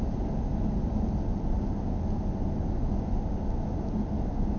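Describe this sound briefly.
Steady low rumble of a car driving at a constant speed, tyre and engine noise heard from inside the cabin, with a steady hum.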